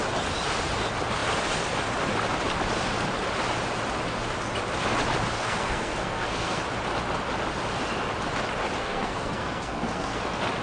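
Triple Mercury 400 outboards running on a passing Fountain center-console boat, under the steady rush and splash of water off its hull, with wind noise on the microphone.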